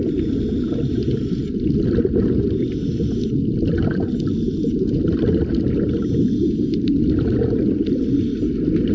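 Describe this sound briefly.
Heard from underwater: a steady low rumble and gurgling of air bubbles streaming out of sea-walker diving helmets.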